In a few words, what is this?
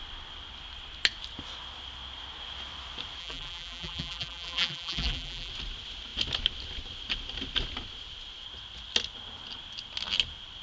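hand tools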